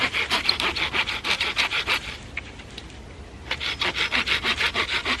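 Folding hand saw cutting through a wooden pole in quick, even push-pull strokes, several a second. The sawing stops for about a second near the middle, then picks up again as the pole is turned.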